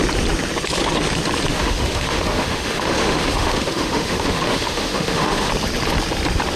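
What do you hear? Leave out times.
Mountain bike going down a dirt downhill course: wind buffets the microphone, the tyres run over the ground, and the bike knocks and rattles over bumps all through.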